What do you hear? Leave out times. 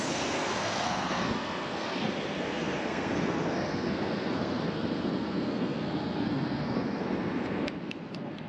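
Airliner passing low overhead, its engines loud and steady with a slowly sweeping pitch.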